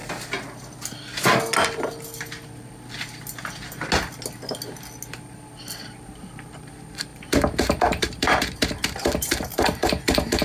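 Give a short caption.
Kitchen utensils and dishes knocking and clinking.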